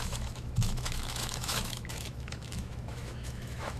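Clear plastic bag and card sleeves crinkling as a stack of trading cards is handled, with one sharp thump just under a second in. The crinkling is busiest in the first two seconds and then thins out.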